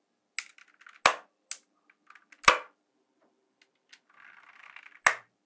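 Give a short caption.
Small magnetic balls clicking sharply as they snap together one at a time.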